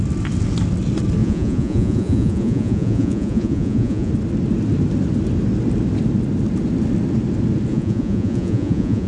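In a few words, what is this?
airliner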